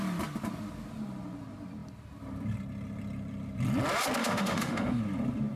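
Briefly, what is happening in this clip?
Lamborghini Huracán LP610-4's 5.2-litre V10 free-revving in place through a Power Craft aftermarket exhaust. The throttle is blipped again and again.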